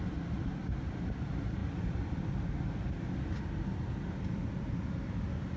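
Steady low rumble of a vehicle idling, heard from inside its cabin, with a few faint clicks.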